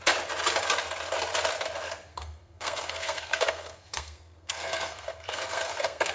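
Ice cubes clattering as they are shaken out of a plastic container into a blender jug, in three bouts with short pauses between.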